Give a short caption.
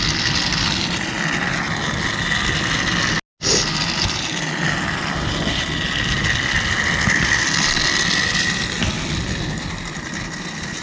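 Battery-powered Trackmaster toy trains running on plastic track: a steady motor whir with wheel rattle, the whine falling at times as an engine passes close, broken by several abrupt cuts.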